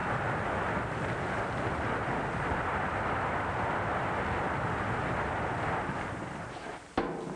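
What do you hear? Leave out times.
Steady rushing noise of a big fire being fought with hose jets.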